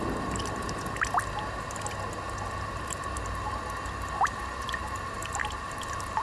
spare dops from a fountain in a public park